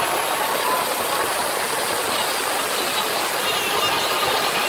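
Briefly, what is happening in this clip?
Concert crowd cheering and screaming, heard close up as a loud, steady, distorted wash of noise with no beat in it.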